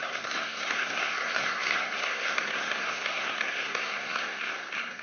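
Church congregation applauding: steady clapping that starts at once and fades out near the end.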